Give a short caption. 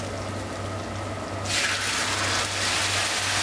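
Hot stock poured into a paella pan of fried rice.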